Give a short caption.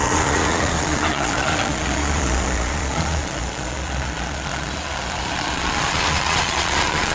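Komatsu PC200 diesel hydraulic excavator running as its bucket scrapes and knocks on broken asphalt, with sharp clanks scattered through.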